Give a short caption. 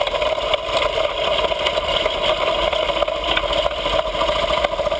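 Mini bike's small engine running steadily while being ridden, with an even, unbroken note.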